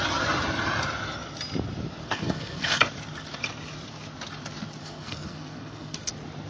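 Open fire in a metal bucket and a roofing gas torch burning with a steady roar. A few sharp clicks or knocks come about two to three seconds in.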